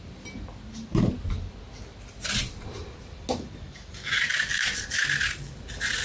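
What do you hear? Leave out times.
Kitchen knife cutting the core out of a peeled apple on a wooden cutting board: a few light knocks on the board.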